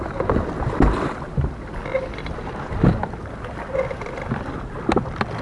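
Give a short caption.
Water lapping against a small fishing boat's hull, broken by a few short sharp knocks and clicks, about half a dozen spread through.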